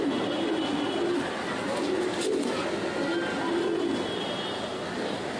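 Domestic pigeons cooing: a run of low, wavering coos repeating every second or so.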